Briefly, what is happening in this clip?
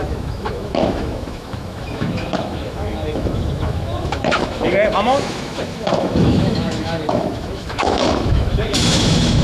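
Padel rally.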